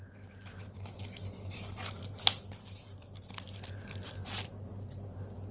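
Small cardboard product box being slid open and its packaging handled: rustling, scraping and crinkling of cardboard and plastic, with scattered clicks. The sharpest click comes about two and a half seconds in.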